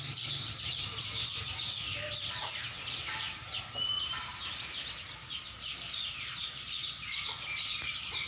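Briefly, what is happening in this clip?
Dry straw rustling and crackling as puppies shift about in it, a steady scatter of small crackles throughout, with a few soft low thumps.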